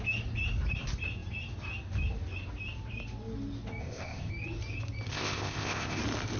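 A bird chirping over and over, about three short high chirps a second, with scattered clicks and knocks. About five seconds in, loud rustling of a woven plastic sack as a hand rummages inside it for paddy grain.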